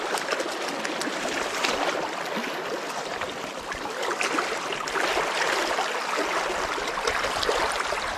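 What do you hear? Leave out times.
River water rushing and burbling over rocks in a shallow side channel.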